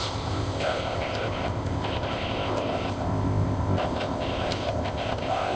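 Diesel freight locomotives pulling an intermodal train, engines running with a steady low rumble as the train rolls closer, with a few sharp clicks scattered through.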